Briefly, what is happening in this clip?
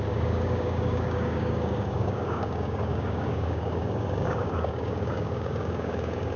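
BMW F800GS motorcycle engine running steadily at low revs as the bike rolls slowly along, a low, even hum.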